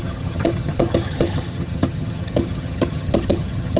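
Stylus tip tapping and clicking on a pen tablet while words are handwritten: about a dozen short, sharp clicks at an irregular pace.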